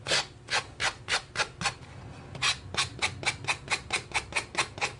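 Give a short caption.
Sanding block dragged in repeated strokes across the edge of a wooden coaster, cutting away the overhanging paper napkin.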